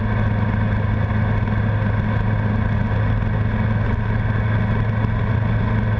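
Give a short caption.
Honda CBR1100XX Blackbird's inline-four engine running at a steady cruise while the bike is ridden at constant speed, its pitch holding level throughout.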